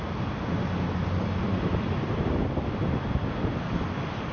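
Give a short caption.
Steady rumbling noise of an electric train approaching along the line.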